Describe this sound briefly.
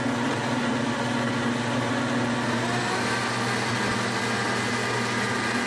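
Blendtec high-speed blender motor running steadily with a constant whine.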